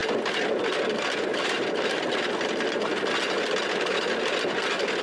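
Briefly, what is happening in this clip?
Small trolley train running along the track, a steady rumble of wheels and cars with continuous rattling and clicking from the running gear.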